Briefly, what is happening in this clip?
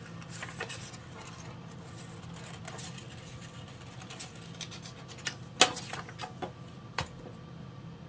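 Scrapbook paper and craft tools handled on a tabletop: scattered rustles, scrapes and light taps as a pen and cardboard template are set down and the paper is slid about. Later on come short snips of scissors cutting the paper.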